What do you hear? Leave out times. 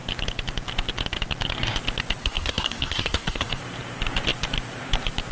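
Linotype hot-metal typesetting machine keyboard being typed on rapidly: a dense, continuous clatter of key clicks over a steady low hum.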